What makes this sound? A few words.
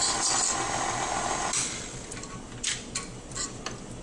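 stand mixer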